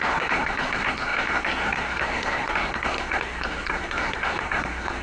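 An audience applauding, many hands clapping, the claps thinning out toward the end.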